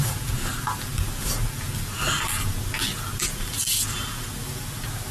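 Folded paper rustling and crinkling under the fingers in scattered soft bursts, with a few light clicks, as the freshly glued piece is pressed flat on the table so the glue can set.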